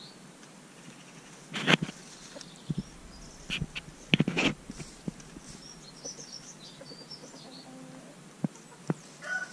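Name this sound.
rooster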